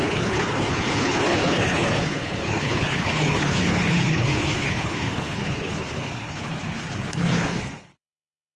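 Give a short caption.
Motor scooter engine running amid street traffic.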